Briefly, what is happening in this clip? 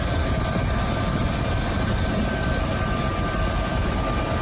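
Airliner jet engines running, heard inside an Airbus A330-200's cabin: a steady rush of noise with a few steady whining tones over a low rumble.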